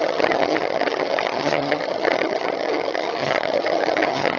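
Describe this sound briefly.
Plarail toy train's small battery motor and gearbox whirring steadily as it runs along plastic track, heard close up, with frequent irregular clicks and rattles from the wheels passing rail joints.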